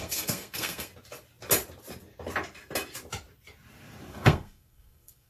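Irregular knocks and clatter of a kitchen drawer and cupboard being opened and rummaged through, with two sharper bangs, the loudest about four and a half seconds in.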